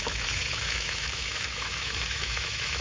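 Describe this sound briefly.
Hot oil sizzling steadily in a steel wok as frogs and birds fry over a wood fire, with a ladle scraping and clicking against the pan as they are stirred.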